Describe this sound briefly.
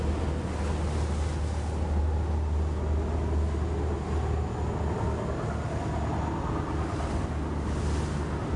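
Low, steady engine drone of a boat on the river.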